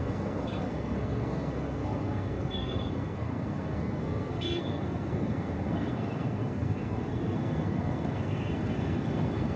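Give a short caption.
Steady road and traffic noise heard from a moving scooter in dense city traffic.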